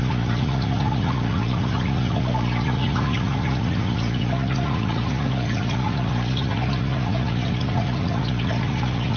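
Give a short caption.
Aquarium pump or filter running with a steady low hum, with water pouring and trickling into the tank.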